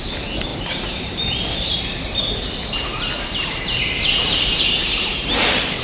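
Small birds chirping in quick, repeated high notes, growing busier in the second half, over a steady low background hum. A short rush of noise comes near the end.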